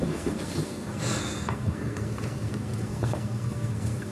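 Boxer dogs play-wrestling: an adult Boxer mouthing a puppy, with a sniff or snort about a second in and small scuffling clicks, over a low steady hum.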